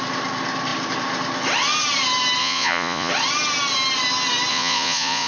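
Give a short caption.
Small handheld rotary power tool running at high speed at the drilled hole in a steel propane tank, a steady high whine over a rough grinding noise.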